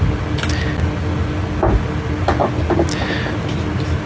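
A few light clicks and taps of plastic fountain pen caps being pushed onto the back ends of the barrels (posted) as the pens are handled, the sharpest click just under two seconds in.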